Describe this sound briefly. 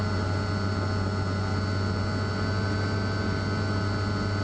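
Drone's electric motors and propellers whining steadily, heard loud and close from on board as it lifts and climbs.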